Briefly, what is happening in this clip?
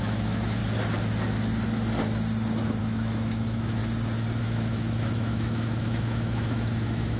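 Rotochopper MP2 horizontal grinder running steadily on its CAT C7 diesel engine, a constant low drone with an even rush of noise above it, while it grinds wood into mulch and its conveyor discharges the chips.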